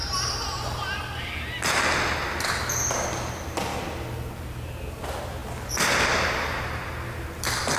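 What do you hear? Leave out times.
Jai alai pelota striking the court walls during a rally: sharp cracks that echo through the big hall.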